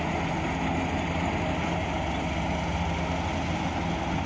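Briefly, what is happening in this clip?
Heavy diesel machinery, hydraulic excavators and dump trucks, running with a steady engine drone.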